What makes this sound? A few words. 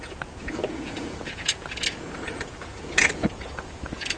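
plastic pouch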